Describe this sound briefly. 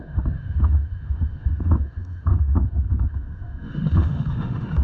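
Scuba diver breathing through a regulator, heard underwater.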